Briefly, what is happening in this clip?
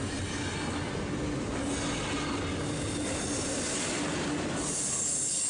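Intermodal freight train cars, loaded with highway trailers and double-stack containers, rolling past at close range: continuous steel-wheel-on-rail rumble and clatter, with a steady hum and intermittent high-pitched wheel squeal.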